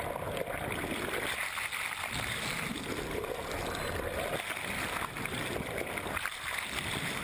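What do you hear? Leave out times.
Water rushing and churning past an underwater camera as it moves through the sea: a loud, steady, noisy wash with no distinct calls or tones.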